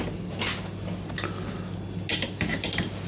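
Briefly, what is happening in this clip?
Light, irregular plastic clicks and taps as a small white plastic baby-monitor camera unit and its cables are handled and turned over, with a faint steady low hum underneath.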